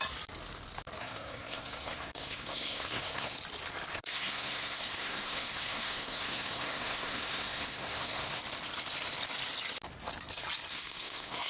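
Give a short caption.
Battered eggplant slices deep-frying in a wok of hot oil: a loud, steady sizzling hiss full of crackles.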